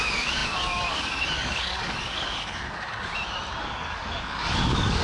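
Large brushless electric RC cars running, their motors whining and rising and falling in pitch as they are throttled, with a louder rush about five seconds in.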